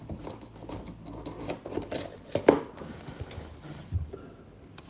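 Hands handling trading cards in plastic sleeves: light rustling of plastic and card stock with scattered small clicks and taps, one sharper click about halfway through.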